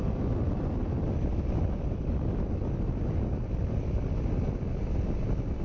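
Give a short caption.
Honda Megapro single-cylinder motorcycle engine running as the bike is ridden, under heavy wind rumble on the microphone, its tone rising and falling a little with the throttle. The carburettor's needle setting is still being tuned, and the rider judges the mid-range still too lean.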